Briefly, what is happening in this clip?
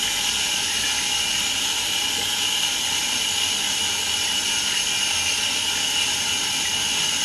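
Running water.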